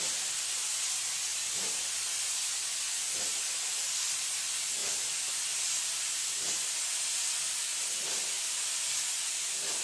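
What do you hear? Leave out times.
Gravity-feed compressed-air spray gun laying a first coat of 2K high-build primer, a hiss of air and spray.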